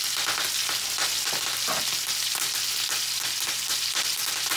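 Filet mignon steaks sizzling in hot butter and oil in a cast iron skillet: a steady high hiss with frequent sharp pops and crackles of spattering fat.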